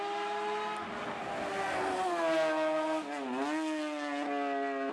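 Silver Car S2 hillclimb race car's engine at high revs, pulling hard up the hill; its pitch climbs, dips sharply and recovers about three and a half seconds in as the throttle is briefly lifted, then holds high.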